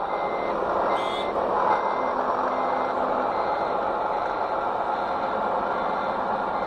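Reversing beeper of a radio-controlled Mercedes-Benz Arocs tipper truck's sound module, beeping steadily at one pitch about one and a half times a second as the model truck backs up. A steady rushing noise runs underneath.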